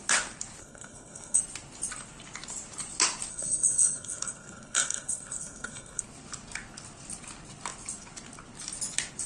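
A saluki chewing a bone: sharp cracks of teeth on bone, four loud ones in the first five seconds, with fainter gnawing clicks between and after.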